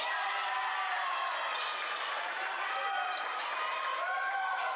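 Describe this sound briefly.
Basketball being bounced on a hardwood court during play, with scattered knocks of the ball, under the voices of players and spectators, all echoing in a large sports hall.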